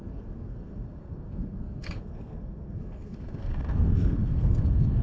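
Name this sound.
wind and water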